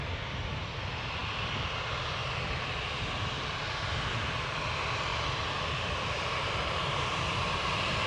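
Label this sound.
jet engine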